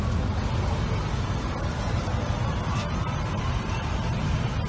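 Low, steady rumble of slow-moving cars driving past in a line, their engines running at low speed.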